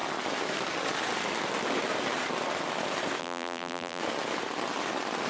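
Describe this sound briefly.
Dense, continuous crackling and banging of many consumer firecrackers and fireworks going off all around at close range.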